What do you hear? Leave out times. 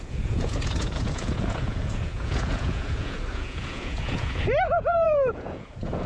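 Wind rushing over the microphone and mountain bike tyres rolling over a dirt trail during a fast descent.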